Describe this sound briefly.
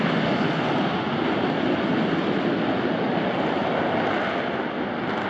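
F-35B Lightning II jet engine running in a hover with its lift fan engaged, a steady, loud jet noise.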